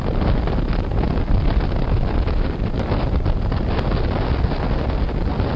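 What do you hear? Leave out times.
Heavy wind buffeting the microphone at an open window of a moving train, over the rumble of the coaches running on the rails.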